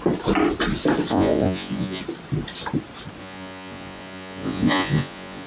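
Kittens playing and chasing: a quick run of soft thumps and scuffles on carpet and toys, then one louder knock about four and a half seconds in.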